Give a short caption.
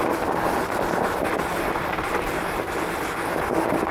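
2021 Northrock XC00 fat bike's wide tyres rolling over snow.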